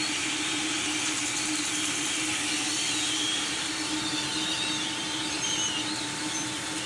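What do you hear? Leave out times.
Trumpf CNC laser cutting machine cutting 12 mm steel plate: a steady hiss from the cutting head with a steady hum under it.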